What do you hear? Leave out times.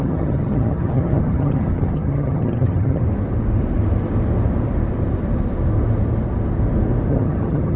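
Steady road and engine noise inside the cabin of a moving car: an even, low rumble.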